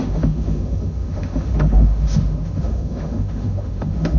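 Wind rumbling on the microphone aboard a small boat, with water splashing against the hull and scattered knocks.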